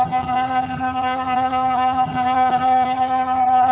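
A single steady tone with many overtones, held unchanging at one pitch and cutting off near the end.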